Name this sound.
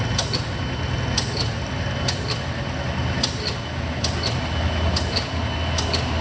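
lathe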